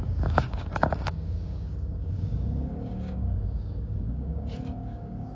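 Kitchen knife knocking against a wooden cutting board while kiwi is sliced: a few sharp knocks a little over half a second in and a fainter one near the end, over a low steady rumble.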